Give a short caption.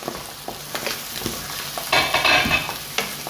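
Sliced vegetables and mushrooms sizzling in a hot non-stick frying pan while a wooden spatula stirs them.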